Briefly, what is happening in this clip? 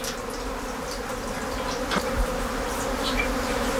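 A low buzzing drone with steady held tones that slowly swells louder.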